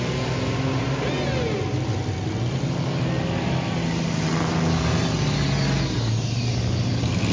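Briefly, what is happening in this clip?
Engines of several battered demolition-derby minivans and vans racing around a dirt figure-8 track, revving up and down as they accelerate and back off.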